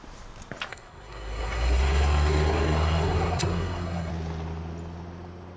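A low, deep rumble that swells up over about a second, holds, then slowly fades away, with one sharp click partway through.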